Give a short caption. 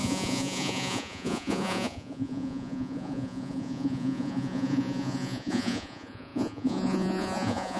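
Honda ATC250R three-wheeler's two-stroke single-cylinder engine running at steady high revs, growing louder as it comes closer.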